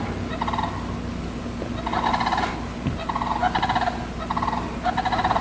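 Sandhill cranes calling: faint, rattling calls, about five in a row, each about half a second long.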